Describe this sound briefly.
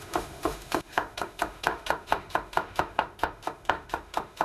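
Kitchen knife slicing green onions on a wooden cutting board.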